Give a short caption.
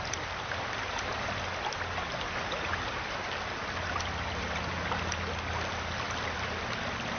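Shallow creek water flowing and splashing over a rocky riffle: a steady rushing burble.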